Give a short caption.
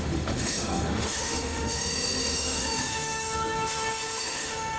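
Loaded centerbeam lumber cars of a freight train rolling slowly past with a steady rumble and rolling noise.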